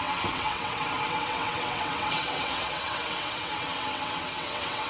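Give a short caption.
Sawmill band saw running steadily through a large log on the carriage, cutting a slab lengthwise.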